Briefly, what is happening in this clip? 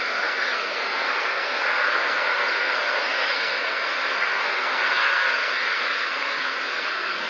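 Boeing 777-300ER's twin GE90-115B turbofan engines at takeoff thrust as the jet accelerates down the runway: a loud, steady rushing jet noise with no distinct pitch.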